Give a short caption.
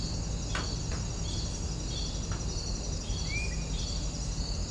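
Outdoor daytime ambience: insects chirping in a steady repeating pattern over a high continuous insect buzz and a low background rumble.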